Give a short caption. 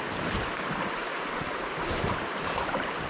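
River water flowing and lapping steadily around the angler.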